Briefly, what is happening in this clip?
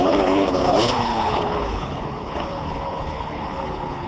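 Motocross dirt bike engines revving, the pitch climbing and dropping with the throttle.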